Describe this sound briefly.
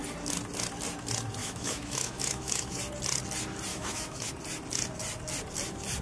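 A hand trigger spray bottle squirting wheel cleaner onto a car wheel and tyre.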